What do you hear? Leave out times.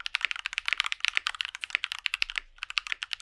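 Continuous fast typing on a Tofu65 mechanical keyboard fitted with Zaku switches lubed with 205g0 and GPL 106, an aluminum plate, lubed screw-in stabilizers and GMK doubleshot ABS keycaps.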